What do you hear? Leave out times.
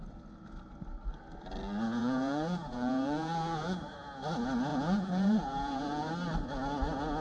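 Yamaha YZ125 single-cylinder two-stroke motocross engine under way.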